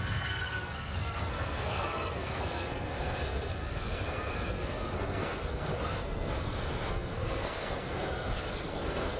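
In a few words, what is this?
airplane engine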